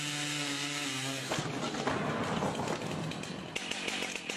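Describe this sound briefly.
A gas chainsaw runs steadily at high revs as it saws into the wooden case of an upright piano.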